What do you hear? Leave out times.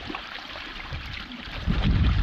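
Shallow muddy water running steadily, with a few soft splashes and knocks as hands push mud and stones into the flow.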